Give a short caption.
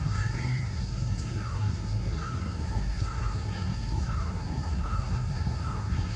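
A bird calling.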